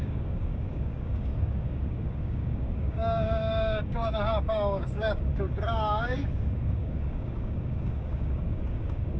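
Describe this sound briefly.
Road train's diesel engine and tyre noise heard steadily from inside the cab at cruising speed. A voice breaks in briefly a few times.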